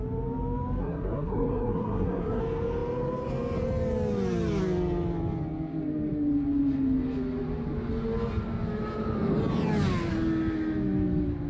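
Track-day cars running at high revs: one passes close by about three and a half seconds in and another about nine and a half seconds in, each engine note dropping in pitch as it goes by, with other cars' engines audible further off around the circuit.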